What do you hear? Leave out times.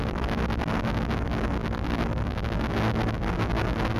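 A steady low mechanical drone, like a running motor, with a rough rushing noise over it.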